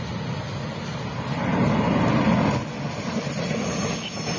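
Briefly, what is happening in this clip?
KAI CC 201 diesel-electric locomotive and its passenger train approaching round a curve, growing steadily louder.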